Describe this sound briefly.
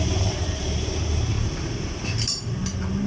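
Metallic clinks of bolts and a hand tool being set into the flywheel cover of a small motorcycle engine.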